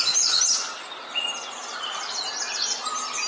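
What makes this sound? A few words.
birds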